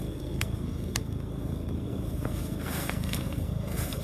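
Footsteps through cut leaves and undergrowth, with a few sharp ticks and leaf rustling, over a low steady rumble.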